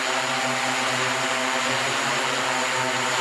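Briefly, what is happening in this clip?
SkyDrive SD-03 eVTOL hovering on its electric propellers: a steady multi-tone hum over a rush of air.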